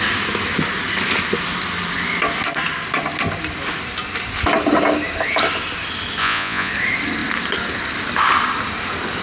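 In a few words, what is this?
spoon and bowl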